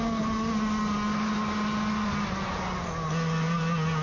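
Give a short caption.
Yamaha KT100 two-stroke kart engine running hard at high revs in a race.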